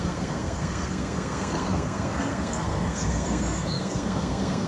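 Low, steady rumble of an Airbus A320neo's Pratt & Whitney PW1100G geared turbofans at low power as the airliner taxis. A few short, high chirps come through in the middle.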